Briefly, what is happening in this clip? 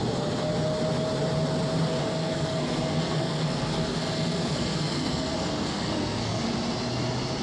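ÖBB passenger train, an electric locomotive hauling coaches, passing at speed.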